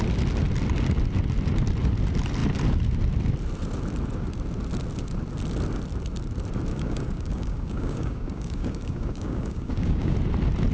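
Storm wind rushing and buffeting over a motorcycle rider's helmet microphone at road speed. The noise eases a little in the middle and builds again near the end.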